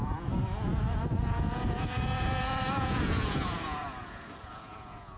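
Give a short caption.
A 27cc two-stroke gas engine in a large-scale RC monster truck, run at full throttle.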